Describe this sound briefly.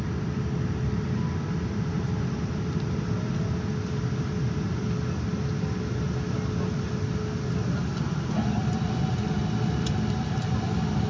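Steady rumble of a Boeing 787-10 cabin in flight by a window over the wing: engine and airflow noise, with a faint steady hum on top.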